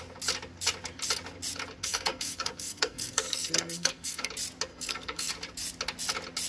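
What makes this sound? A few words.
ratchet wrench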